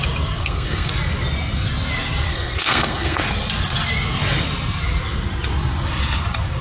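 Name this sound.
camp cookware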